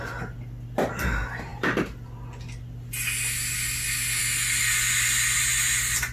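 Butane torch: two sharp clicks, then a steady hiss of the flame for about three seconds, played over the wet acrylic pour to raise cells and pop bubbles.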